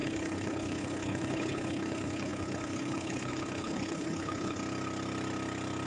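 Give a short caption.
A small boat's motor running steadily under way.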